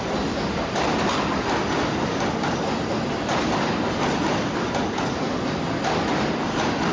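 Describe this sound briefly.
New York City subway train pulling out and gathering speed, its rumble growing steadily louder as the wheels clack over the rail joints.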